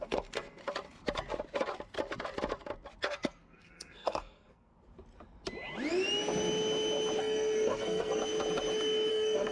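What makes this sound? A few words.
vacuum cleaner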